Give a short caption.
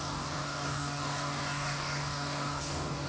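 Pressure washer running with a steady motor-and-pump drone under the hiss of the water jet.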